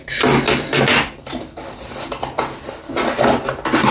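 Scissors cutting into a cardboard box end and the cardboard flap being worked open by hand, heard as about four short scratchy, rustling bursts.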